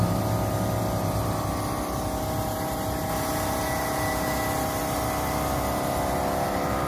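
Battery-powered cordless air compressor running steadily with a whine. It supplies air to a DPF cleaning gun that is pushing cleaning fluid into a diesel particulate filter.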